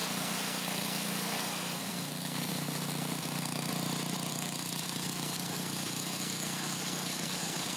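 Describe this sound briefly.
Briggs & Stratton 8 hp OHV single-cylinder engine running steadily at idle. The engine is run on used oil to rinse water-contaminated, milky oil out of its crankcase.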